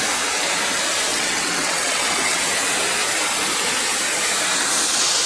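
Waterfall pouring over rock into a boulder stream: a steady rush of falling water, a little louder near the end, then cutting off abruptly.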